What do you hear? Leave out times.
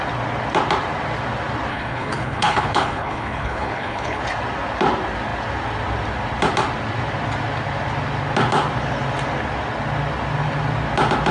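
Wooden stirring paddle knocking against a plastic bucket as thick pukis batter is stirred.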